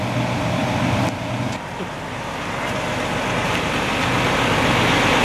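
Large vehicle engine running, likely a bus: a steady low hum under loud, even noise. The noise dips about one and a half seconds in and then slowly grows louder.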